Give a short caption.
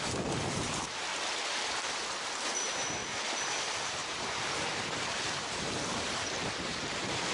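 Wind buffeting the microphone over choppy waves lapping at a riverbank.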